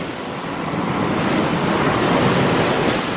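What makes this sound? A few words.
waves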